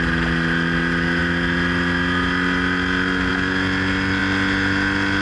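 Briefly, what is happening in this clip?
Microlight trike's engine and pusher propeller running at low power while taxiing.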